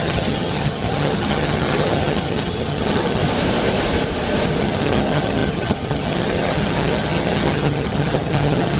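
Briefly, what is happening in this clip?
Narrow-gauge steam train running, heard from an open carriage window: a steady rumble of wheels and carriage, with wind rushing over the microphone.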